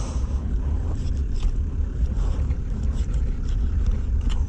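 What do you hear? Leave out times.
Knife cutting and scraping around a wild boar's jaw, with scattered rustling and handling noises over a steady low rumble.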